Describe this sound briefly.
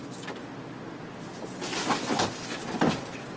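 Items being handled and lifted out of a cardboard shipping box: faint scattered rustles and ticks.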